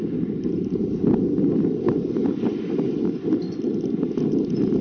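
Wind buffeting the microphone: a steady low rumble with no whine in it, broken by scattered faint clicks.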